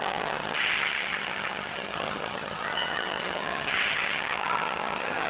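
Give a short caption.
Jai alai pelota striking the fronton wall.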